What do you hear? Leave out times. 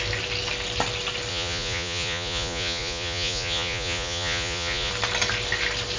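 Oil sizzling and crackling steadily in a frying pan as small anchovy fritters fry, now golden brown and being turned over. A few light clicks of a metal fork against the pan are heard.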